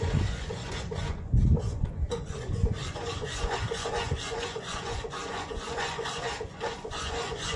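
Steel ladle scraping and stirring thick masala paste in a stainless-steel kadai as it fries down: repeated rasping scrapes of metal on the pan, with a dull knock about one and a half seconds in.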